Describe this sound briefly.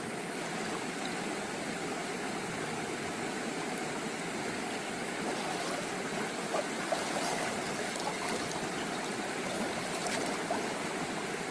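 Stream water flowing steadily over rocks.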